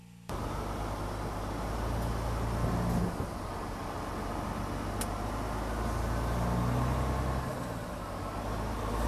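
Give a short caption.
Caterpillar 6NZ inline-six diesel in a Peterbilt 389 running through its straight-piped exhaust stack while the truck drives.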